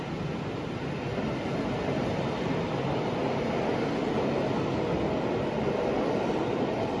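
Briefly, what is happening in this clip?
A rake of passenger coaches rolling past at speed, a loud steady rumble and rattle of wheels on the rails.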